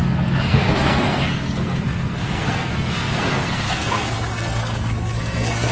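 A steady low motor hum that grows a little stronger about three and a half seconds in, with wind noise on the microphone.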